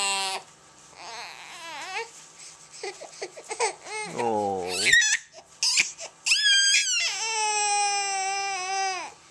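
Baby crying: short fussy whimpers, then a falling wail about halfway through, and longer held cries near the end.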